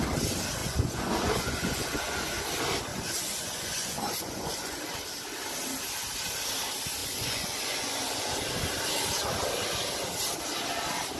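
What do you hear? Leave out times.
Water jet from a pressure-washer hose spraying a tyre and the inside of the wheel arch.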